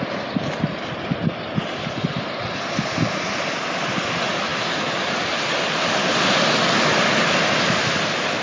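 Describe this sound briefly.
Surf washing on a sandy beach with wind buffeting the microphone.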